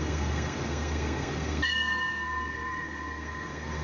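A bell struck once about two seconds in, ringing on with a slow fade. The steady low hum of the stopped passenger train runs underneath.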